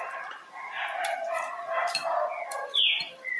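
Birds chirping and chattering in the background, with a few short, clear falling calls near the end. A couple of faint clicks sound in between.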